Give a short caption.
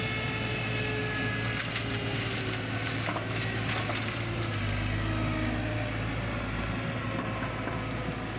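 Excavator-mounted hydraulic flail mulching head running and cutting grass over the JCB excavator's engine: a steady low hum with a whine that rises and falls in pitch, and scattered crackles from the cut material.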